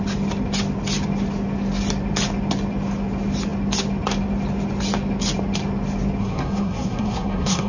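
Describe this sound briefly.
A deck of oracle cards being shuffled by hand: a long run of soft, irregular card slaps and clicks.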